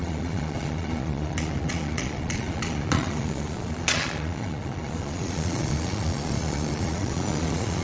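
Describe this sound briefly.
Steady low drone of shop machinery.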